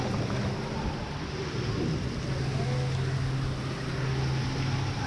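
Water rushing and splashing around a camera riding at the surface of a water-park river, with a steady low hum underneath that is strongest in the second half.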